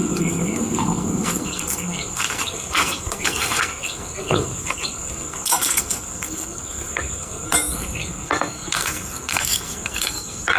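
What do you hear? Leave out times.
Hand hammer striking a steel punch on the red-hot spring-steel tang of a knife blank on an anvil, punching handle-pin holes; each blow rings sharply off the anvil.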